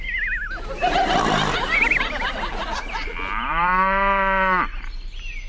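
Cow mooing once, a long call about halfway through that is the loudest sound. It comes after warbling, whistle-like chirps, and light rapid ticking follows it.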